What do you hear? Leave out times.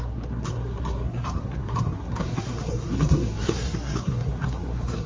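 A 16-year-old dog eating dry kibble from a stainless steel bowl.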